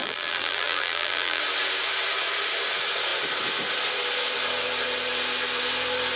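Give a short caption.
Corded electric drill used as a router in a homemade plywood base: a few faint clicks.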